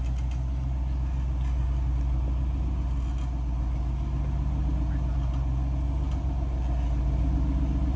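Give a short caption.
Off-road 4x4 running steadily.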